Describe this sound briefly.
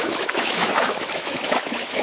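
Feet wading through a shallow, rocky stream, splashing irregularly step after step over the rush of the flowing water.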